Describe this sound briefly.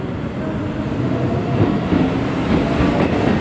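Seibu 20000-series electric commuter train pulling away, its Hitachi IGBT-VVVF inverter motors whining with a pitch that rises as it gathers speed.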